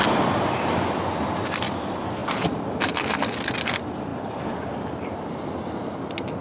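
Handling noise from rough clear stones and a plastic bag being picked up and moved: scattered sharp clicks and rattles, with a dense run of them about three to four seconds in. Faint steady background noise sits under the clicks and fades away.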